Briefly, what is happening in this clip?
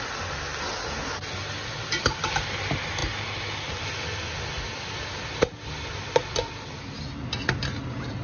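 Minced beef with onions frying in a stainless steel pot with a steady sizzle, stirred with a metal spatula that scrapes and clacks against the pot now and then.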